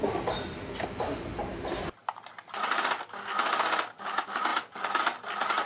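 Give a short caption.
Electric sewing machine stitching a curved seam through three layers of fabric in many short stop-start runs.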